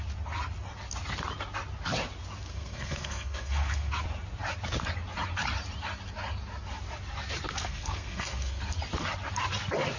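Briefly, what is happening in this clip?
Pit bull-type dogs panting as they leap to knock a balloon about, with scattered soft taps and thumps at irregular times.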